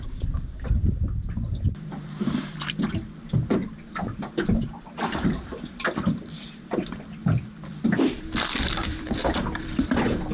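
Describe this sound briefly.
Water slapping and sloshing against a small boat, with scattered knocks and clicks of fishing gear being handled on the deck.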